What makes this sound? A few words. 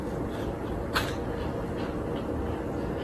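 chewing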